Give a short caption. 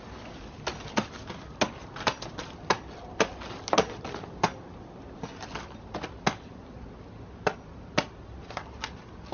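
A large kitchen knife hacking through a cabbage's thick stalk.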